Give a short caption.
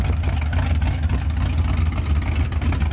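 Hot-rod gasser's small-block Chevy V8 on open zoomie headers, running loudly at low revs with a deep rumble as the car creeps along.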